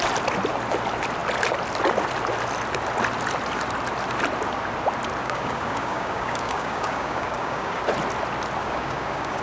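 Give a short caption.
Flowing river water with irregular sharp splashes as a hooked chinook salmon thrashes and rolls at the surface while being played.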